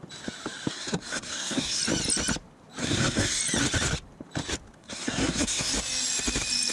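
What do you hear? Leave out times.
Cordless drill spinning a bit in the mounting-hole boss of a prewar Marchal headlight shell, cutting metal with a high-pitched whine.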